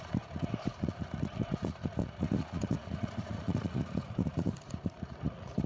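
Plastic Big Wheel tricycle rolling along, its hard plastic wheels rumbling with many irregular knocks a second.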